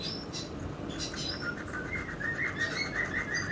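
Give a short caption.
Small birds chirping in the background, with quick runs of short chirps and scattered higher calls.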